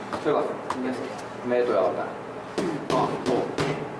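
Boxing gloves striking hand-held pads: a quick run of about four sharp smacks in the last second or so, the second one the loudest.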